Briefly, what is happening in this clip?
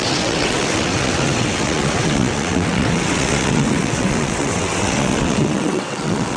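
Twin-engine jet airliner's engines at takeoff power during the takeoff roll.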